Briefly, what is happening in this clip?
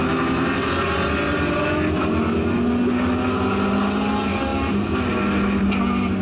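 Subaru WRX STI race car's engine under hard acceleration, heard from inside the cabin, its pitch climbing as speed builds.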